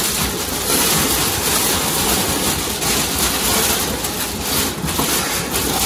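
Rustling and handling noise from packaging being worked on, an irregular crinkly hiss with small scuffs throughout.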